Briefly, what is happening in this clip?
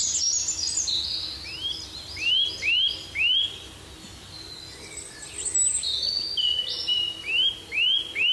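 Wild birds singing and calling, with several voices. One gives runs of three to seven quick, repeated, swooping notes; others add fast, higher trills and scattered chirps between the runs.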